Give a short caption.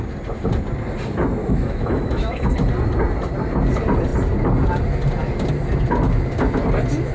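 Gornergratbahn electric rack railcar running downhill on its Abt rack line, heard from inside: steady rumble of wheels and rack drive.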